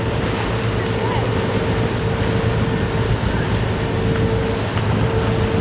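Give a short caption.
Sailing catamaran under way, its diesel engine running with a steady hum, over the rush of water along the hulls and wind on the microphone.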